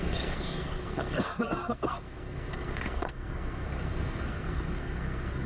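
Steady low rumble of a motorbike being ridden along a city street: its engine running with road and wind noise. A few faint voices come through briefly about a second in.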